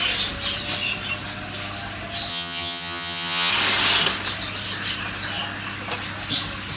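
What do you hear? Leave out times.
Paper seed sacks rustling and being handled.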